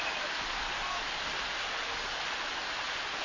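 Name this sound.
sheep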